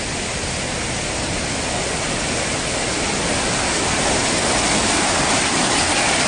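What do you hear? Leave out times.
Rushing whitewater of Ryūzu Falls, a long cascade over rock.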